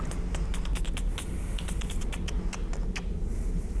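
Typing on a computer keyboard: a quick, irregular run of light key clicks that stops about three seconds in, over faint room hum.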